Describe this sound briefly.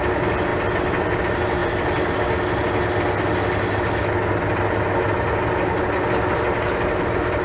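Metal lathe running with a steady hum.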